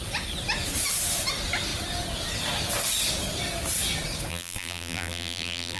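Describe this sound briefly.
Birds at a seed feeder.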